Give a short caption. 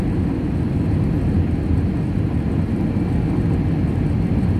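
Steady low roar inside a jet airliner's cabin in flight, from the engines and the air rushing past the fuselage, heard from a window seat over the wing.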